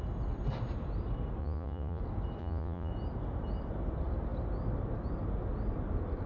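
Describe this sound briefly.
Airbus A350 airliner's jet engines running with a steady low rumble, heard across the airfield.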